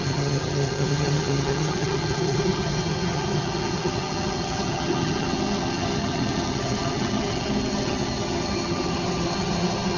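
Steady machinery hum: a constant mechanical drone with a steady mid-pitched tone and a low rumble that swells and fades.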